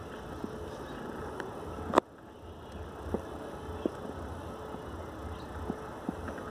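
Steady outdoor background rumble and hiss with a faint hum, broken by scattered small clicks from the handheld phone. There is one sharp, loud click a little over one and a half seconds in, after which the background briefly drops.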